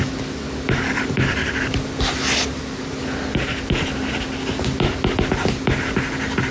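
Stylus tip tapping and scratching on an iPad's glass screen as words are handwritten: faint, irregular sharp ticks, with a quick run of them about five seconds in.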